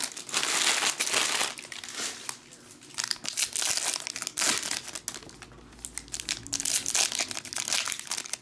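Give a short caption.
Foil trading-card pack wrappers being torn open and crinkled by hand, coming and going in repeated rustling bursts with short quieter gaps.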